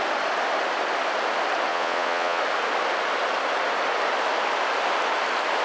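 Steady rush of shallow river water spilling over a low weir and churning below it, an even hiss with no breaks.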